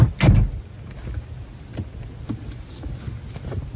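Two soft bumps in the first half-second, then faint scattered light ticks and rustling in a quiet room.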